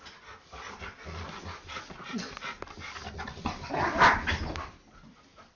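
A chocolate Labrador and a Pitbull puppy playing tug-of-war over a plush toy: irregular scuffling, panting and dog noises, with a louder burst about four seconds in.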